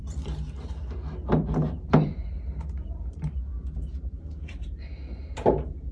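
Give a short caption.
Wire whisk clattering and scraping against a ceramic bowl as flour batter is mixed: irregular runs of small clicks with a few louder knocks.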